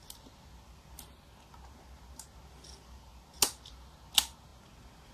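Small mechanical clicks from handling a Yashica Electro 35 GSN camera with its top cover off: a few faint ticks, then two sharp, louder clicks less than a second apart about three and a half seconds in.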